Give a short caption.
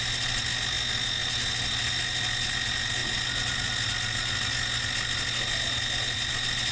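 CNC-converted benchtop milling machine running on its final pass.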